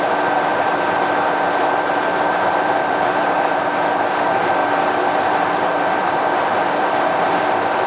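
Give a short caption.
DoAll 2608NC vertical band plate saw running steadily, its blade and drive making a continuous machine noise with a low hum.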